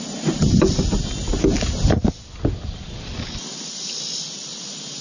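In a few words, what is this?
insects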